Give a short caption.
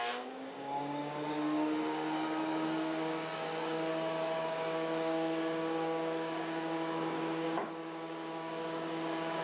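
Delta 12-inch portable thickness planer running with a loud, steady motor whine.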